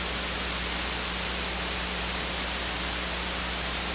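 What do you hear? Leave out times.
Steady, even static hiss with a constant low electrical hum underneath.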